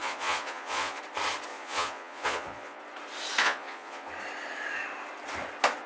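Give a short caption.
Thick upholstery foam being cut by hand with a long blade.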